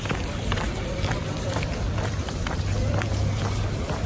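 Footsteps on brick paving at a walking pace, about two a second, over a low steady hum.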